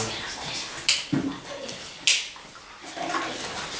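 Children's voices in a small room, in short stretches, with two brief hissing sounds about one and two seconds in.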